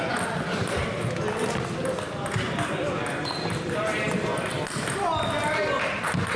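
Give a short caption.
Table tennis balls clicking sharply off bats and tables, many separate hits through the stretch, over indistinct chatter from around a large sports hall.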